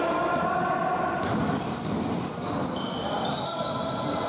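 Basketball game on a hardwood gym floor: the ball bouncing and sneakers squeaking as players run up the court, all echoing in the large hall. High squeaks become prominent about one and a half seconds in.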